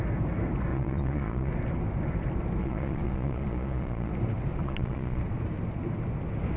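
Steady road and engine rumble inside a moving vehicle, picked up by its dashcam, starting suddenly a moment in. A single short sharp click sounds about four and a half seconds in.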